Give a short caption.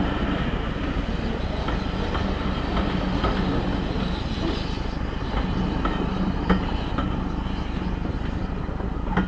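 Ex-GWR prairie tank locomotive 5526 passing with a train of coaches.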